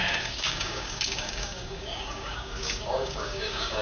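A small plastic jewelry packet being handled after being ripped open, with a few faint clicks and crinkles in the first second or so as the earrings are shaken out into a hand.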